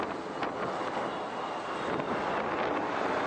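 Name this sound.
jet aircraft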